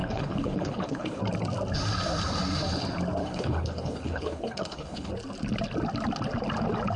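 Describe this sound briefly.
Scuba diver breathing through a regulator underwater, picked up by the camera.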